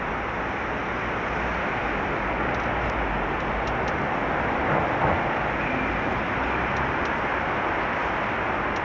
Berlaymont. Rue de la Loi, Bruxelles, Belgium - Berlaymont Ambience
Background sounds of traffic reflected in the Berlaymont building. Binaural recording